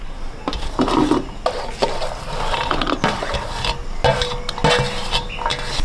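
Diced raw green mango pieces being scooped and tipped into a plastic bowl: a busy run of small knocks, clatters and rustles as the pieces fall and the container knocks against the bowl. A short ringing tone comes about four seconds in.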